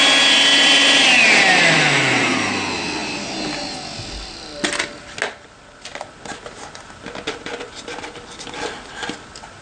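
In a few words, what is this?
vacuum cleaner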